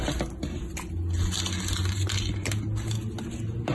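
Fried pakoras being pushed off a plastic plate into a pot of thick kadhi: scattered light clicks and taps, with a sharper knock near the end. A low steady hum comes in about a second in.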